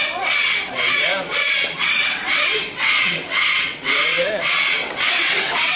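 A high-pitched pulsing sound repeating steadily about twice a second, with voices murmuring underneath.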